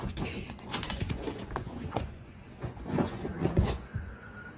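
Akita dog chewing and nibbling a fabric toy: quick irregular clicks and rustles of teeth and paws working at the cloth.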